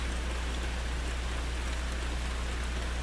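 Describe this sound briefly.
Steady thunderstorm rain, an even hiss of falling drops with no thunder, over a constant low hum.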